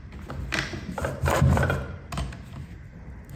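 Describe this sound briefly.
A round file in a Stihl file guide rasping across the cutter teeth of a Stihl chainsaw chain during sharpening.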